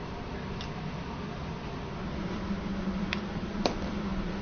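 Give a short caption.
Restaurant kitchen work: scattered clinks and knocks of dishes, pots and utensils, with a couple of short scrapes, over a steady low hum.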